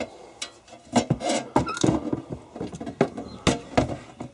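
Sheet-metal cover of a small electrical subpanel being handled and its door pulled open: a series of light metallic clicks and knocks.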